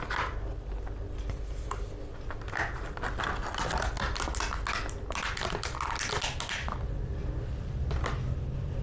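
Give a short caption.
Clear plastic packaging of a toy eraser set crinkling and rustling as it is opened and handled, in irregular bursts with quieter gaps between.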